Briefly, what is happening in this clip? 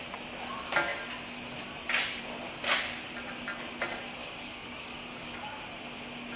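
A steady, high-pitched chirring of insects.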